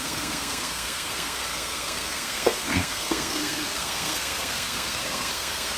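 A steady, even hiss with a few faint short sounds about halfway through.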